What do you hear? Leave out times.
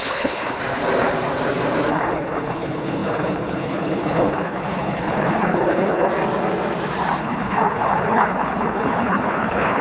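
F-16 jet fighter taxiing at low thrust: its engine gives a steady, shrill whine of several high tones over a rush of jet noise.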